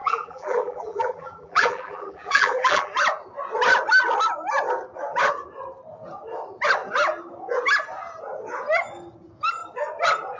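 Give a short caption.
Shelter dogs barking and yipping.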